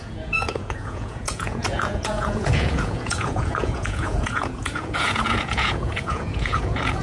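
Close-up biting and chewing of crisp fresh ambarella fruit: irregular wet crunches and crackles as the firm flesh breaks between the teeth.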